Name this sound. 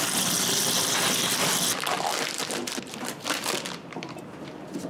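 pouring water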